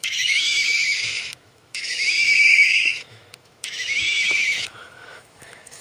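Toy unicorn's sound button playing a recorded horse whinny through a small speaker, three times in a row with short gaps. Each whinny lasts about a second, sounds high and thin, and cuts off abruptly.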